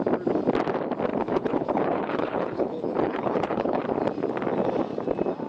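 Wind buffeting the microphone: a loud, rough rushing peppered with short crackles throughout.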